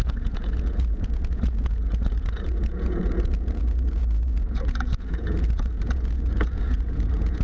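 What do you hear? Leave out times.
Mountain bike riding a dirt singletrack, heard through a handlebar-mounted camera.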